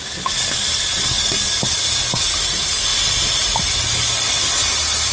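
Chicken pan juices boiling in a pot on the stove: a steady hiss with scattered small pops, the hiss getting louder about half a second in.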